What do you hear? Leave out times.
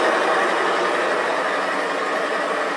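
Long G-scale model freight train running past on track laid over a wooden deck: a steady rolling rumble of wheels on rails.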